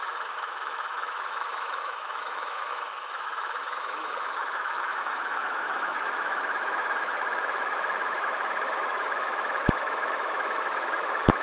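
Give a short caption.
RC rock crawler's electric motor and gearbox running steadily, with its tyres on gravel, heard up close from a camera mounted on the chassis and growing slightly louder.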